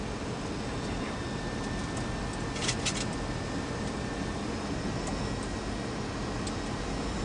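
Steady rush of airflow and engine noise inside a Boeing 737-300 cockpit on final approach, with a brief click about two and a half seconds in.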